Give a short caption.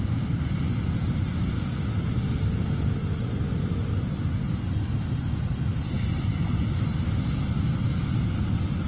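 Heavy sea surf breaking and washing over rocks: a steady, deep rush of noise.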